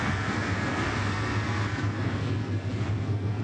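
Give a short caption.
Steady running noise of a DR class 772 railbus under way: a diesel engine drone with wheel and rail noise.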